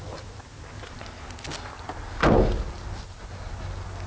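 A Chevrolet HHR's side door shut once about two and a half seconds in: a single thud that rings briefly.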